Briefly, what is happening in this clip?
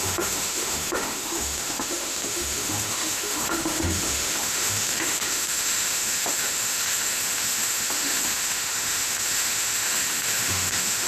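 Chopped vegetables (cabbage, carrot, capsicum and spring onion) sizzling steadily in oil in a frying pan while being stir-fried. A few sharp clicks and taps of the spatula against the pan come through the sizzle.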